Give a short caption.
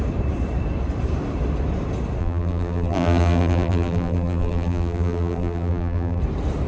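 Freight train of waste-container cars rolling past close by.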